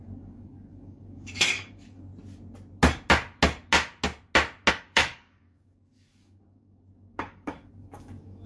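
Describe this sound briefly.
Claw hammer driving nails by hand into wooden sawhorse boards.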